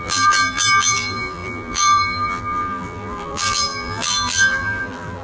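A teppanyaki chef's steel spatulas and utensils clanging in a trick routine. There are about nine sharp metal strikes in quick clusters, each leaving a ringing tone: a run of four about half a second in, one a second later, and a few more around three and a half seconds in.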